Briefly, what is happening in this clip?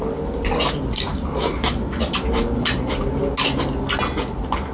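A person chewing and eating jjajangmyeon noodles with tomato and pork close to the microphone. The chewing is soft and wet, with frequent sharp, irregular mouth clicks.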